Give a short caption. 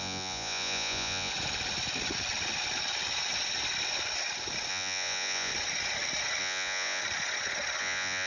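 Wood lathe spinning a wood blank while a long turning gouge cuts it: a steady whine with a rasping cutting noise.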